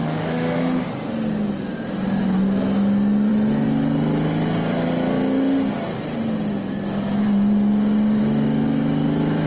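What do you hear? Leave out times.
A 1988 GMC Brigadier dump truck's turbocharged Detroit Diesel 6-71 two-stroke engine, heard from inside the cab, pulling up through the gears. Its pitch climbs in each gear and drops back at each of several shifts of the 13-speed Eaton transmission. A high turbo whistle rises with the revs and falls away at every shift.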